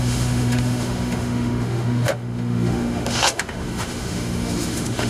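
Plastic wiring-harness connector being pressed and worked off the coolant level sensor of a Saturn Ion surge tank: a sharp click about two seconds in, then a few quicker clicks about a second later as it pops loose, over a steady low hum.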